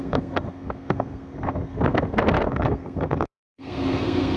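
Wind buffeting the microphone in crackling gusts over a steady low machinery hum from the ship. The sound cuts out for a moment about three and a half seconds in, then comes back as a smoother wind rush over the same hum.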